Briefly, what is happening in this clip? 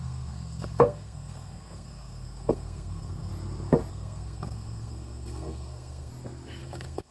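Scattered wooden knocks and taps as timber boards are set down and a tenon is fitted into its mortise.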